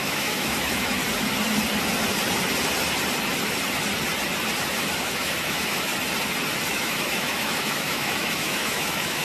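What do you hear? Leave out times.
Heavy rain falling steadily.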